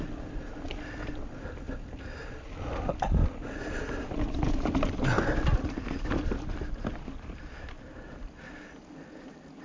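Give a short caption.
Mountain bike ridden fast down a dirt singletrack: a rumble of wind and tyres on dirt, with scattered knocks and rattles from the bike over bumps.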